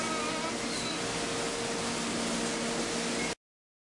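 Loud, steady rushing noise with a faint steady hum underneath and a few brief high whistles, cutting off abruptly about three and a half seconds in.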